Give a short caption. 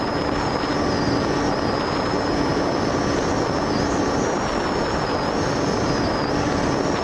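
Motor and propeller of an FPV model aircraft running steadily, heard from its onboard camera under a rush of wind noise. A high whine sits over a lower hum.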